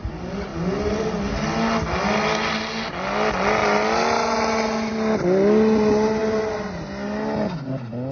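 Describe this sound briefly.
Snowmobile engine revving hard, its pitch climbing and falling again and again as the rider works the throttle in deep snow.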